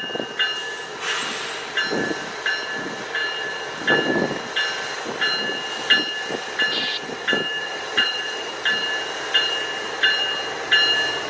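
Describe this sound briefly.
CN freight train led by GE ES44AC and ET44AC diesel locomotives approaching and passing, the engines and rolling wheels giving an uneven low rumble.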